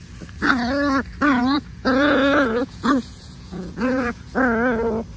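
Miniature pinscher puppies play-fighting, one giving a run of about seven short, wavering whiny cries in quick succession, starting about a second in.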